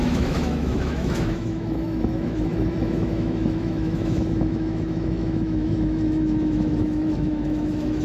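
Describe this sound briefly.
Diesel bus heard from inside the passenger saloon, idling with a low hum.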